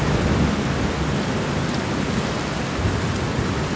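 Steady hiss of rain with low rumbling underneath.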